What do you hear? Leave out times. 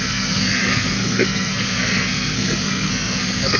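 Night chorus of frogs and insects over a steady hiss and low hum.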